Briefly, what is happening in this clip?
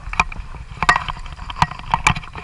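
Water splashing with irregular sharp knocks and clicks as a small brown trout is drawn into a landing net and lifted from the water.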